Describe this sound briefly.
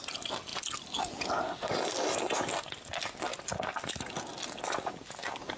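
Close-miked eating of raw marinated prawns: shells crackling as they are peeled and bitten, with wet crunching and chewing. It comes in a steady run of small crackles, with louder, fuller bites a few times.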